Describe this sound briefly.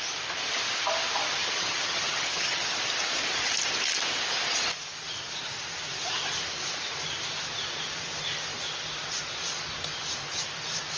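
Hands scraping and smoothing wet cement render, over a steady hiss of forest ambience.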